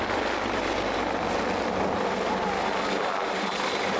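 Helicopter flying a low display pass, its rotor and turbine engines making a loud, steady noise.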